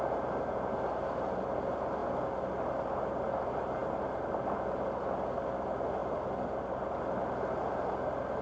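A small sailing yacht's inboard engine running steadily while motoring, with a steady rushing noise over it.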